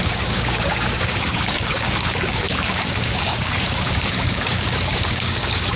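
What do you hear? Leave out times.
Tiered courtyard fountain with water spilling from its bowls and splashing and trickling into the basin, a steady sound throughout.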